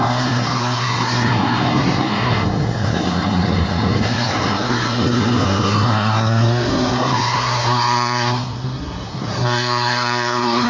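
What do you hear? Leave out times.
Lorries in a truck parade sounding their air horns as they pass, several long blasts of different pitches overlapping one after another over the noise of the trucks.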